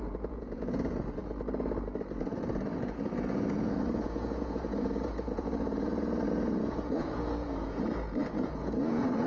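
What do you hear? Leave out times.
Dirt bike engine running while ridden on a trail, the revs rising and falling with the throttle, with scattered knocks and rattles.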